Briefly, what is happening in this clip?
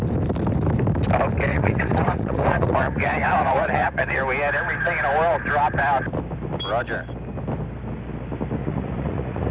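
Saturn V rocket roar, a continuous rumbling crackle with a windy, buffeting edge from the microphone.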